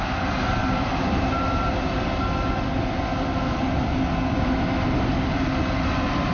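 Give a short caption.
John Deere combine running while its unloading auger pours shelled corn into a truck: a steady engine and machinery drone with the hiss of falling grain.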